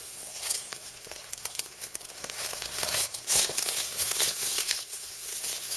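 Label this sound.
dry leaves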